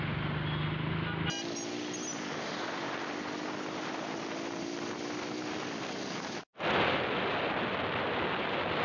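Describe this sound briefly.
Wind rushing over the microphone of a moving motorcycle, with the bike's engine under it.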